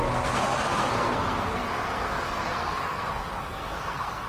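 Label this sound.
train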